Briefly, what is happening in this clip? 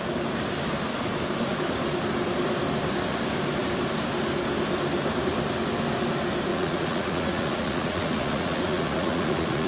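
Ryko SoftGloss Maxx 3 automatic car wash bay running, a loud steady rushing noise with a constant hum in it.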